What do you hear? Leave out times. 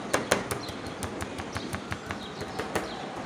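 Wooden rolling pin tapping chicken breasts through cling film on a plastic cutting board to flatten them.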